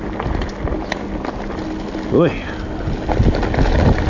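Alloy Santa Cruz Bronson V3 mountain bike rolling down a loose gravel road, its tyres crunching with scattered small ticks of stones, growing louder toward the end. The rider lets out an "ooh" about two seconds in.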